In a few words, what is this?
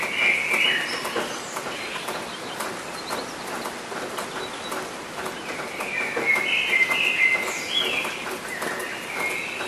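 songbird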